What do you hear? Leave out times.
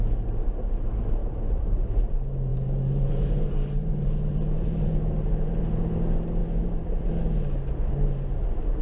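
Mercedes-Benz SLK 55 AMG's V8 engine pulling on a wet road.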